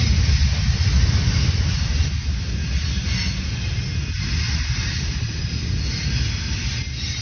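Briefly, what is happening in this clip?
Union Pacific double-stack intermodal container train rolling past: a steady low rumble of wheels on rail with a hissing high end.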